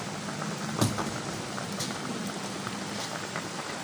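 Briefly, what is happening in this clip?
Spiced chicken stock at a rolling boil in an open pan: steady bubbling.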